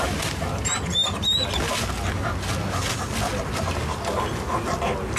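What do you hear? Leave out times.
Dogs at play: a dog scuffling and lunging at another, with many short clicks and a few brief high whines.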